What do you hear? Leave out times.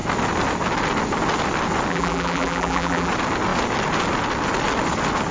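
A passenger train running at speed, its steady rumble mixed with heavy wind buffeting on the microphone.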